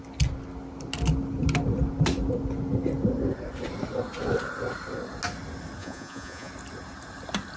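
Scattered light clicks and taps of kitchen jars and utensils being handled, with one sharp click about five seconds in. A faint steady hum stops about a third of the way through.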